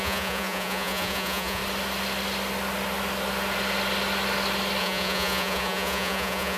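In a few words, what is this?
excavator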